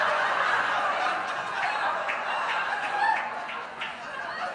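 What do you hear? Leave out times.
A lecture audience laughing, the laughter dying down gradually.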